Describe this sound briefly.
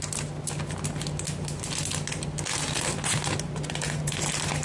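Foil Pokémon booster-pack wrapper being torn open and crumpled by hand.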